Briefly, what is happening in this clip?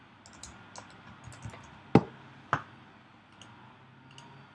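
Computer keyboard typing: a run of light key clicks.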